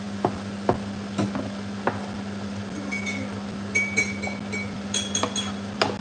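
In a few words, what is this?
spatula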